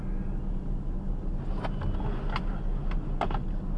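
Steady low hum of an idling vehicle heard from inside its cab, with a few sharp clicks in the middle.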